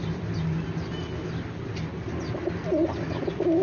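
Pigeon calls: a few short, low calls in the second half, over a steady low hum.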